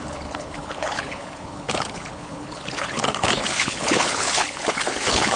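Stream water rushing and lapping around a wading angler's legs, then, from about halfway, repeated louder splashing as a hooked brown trout thrashes at the surface while being brought to a landing net.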